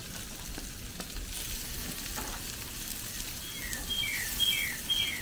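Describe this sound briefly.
Carp sizzling steadily as it fries in hot oil, with a few sharp knocks.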